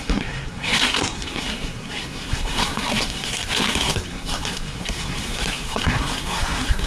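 Plastic cling wrap crinkling and tearing as a kitchen knife slits open a wrapped bundle, with irregular sharp crackles.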